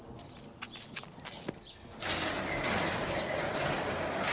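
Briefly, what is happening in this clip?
Staged sounds of someone moving about a garage in the dark.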